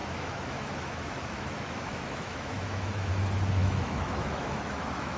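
Snowmelt mountain stream rushing and splashing down a rocky cascade, a steady even rush of water. About halfway through, a low rumble swells for a second or so over the water.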